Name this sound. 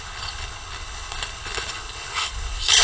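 cutlery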